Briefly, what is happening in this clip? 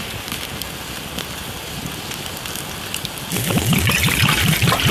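Water poured from a bottle into metal camping mugs.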